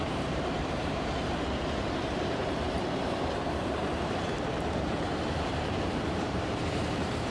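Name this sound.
freight train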